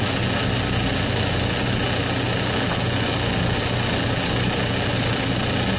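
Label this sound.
paper handling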